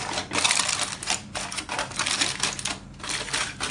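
Aluminium foil crinkling and crackling in irregular bursts as hands press and crimp it around the rim of a pot lid to seal it.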